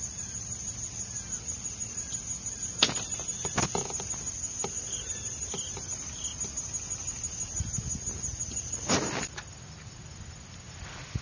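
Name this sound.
insects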